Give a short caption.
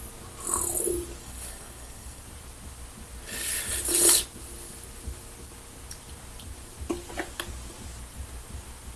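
A man breathing hard through his mouth against the burn of a hot chili pepper.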